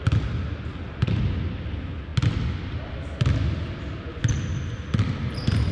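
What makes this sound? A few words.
basketball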